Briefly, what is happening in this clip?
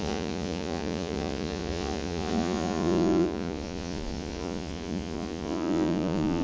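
Inside a BTZ-5201 trolleybus while it drives.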